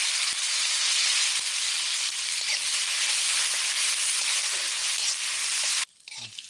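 Tomatoes sizzling loudly in very hot oil with crushed garlic in the pan, with a few faint ticks from stirring. The sizzle cuts off suddenly near the end.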